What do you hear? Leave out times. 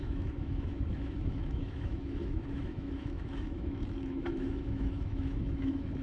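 Wind rushing over the microphone of a bicycle in motion, with a steady hum underneath and a few sharp clicks.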